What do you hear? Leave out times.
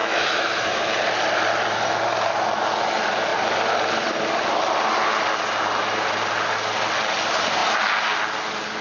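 A pair of Westland Wildcat twin-turbine helicopters flying in close formation, with steady rotor and engine noise.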